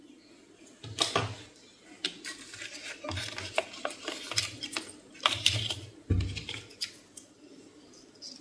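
Workbench handling sounds: scattered clicks, scrapes and rubbing of hard parts and tools being handled, with several dull knocks, the loudest about six seconds in, over a faint steady hum.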